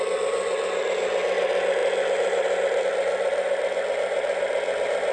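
Lionel Lion Chief Mystery Machine FT diesel toy train running along the track, a steady mechanical whir of its motor, gears and wheels on the rails.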